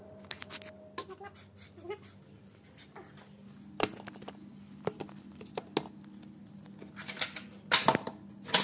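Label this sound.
handling noise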